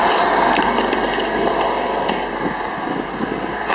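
Steady outdoor background hum with a brief hiss early on and a short knock near the end, the kind of rustle and bump that handling a handheld camera makes.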